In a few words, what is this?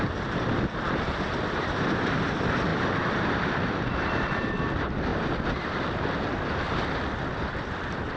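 wind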